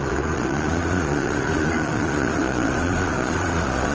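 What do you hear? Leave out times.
Ro-Ro car ferry's diesel engines running under way: a steady, loud low drone with wind and water noise over it.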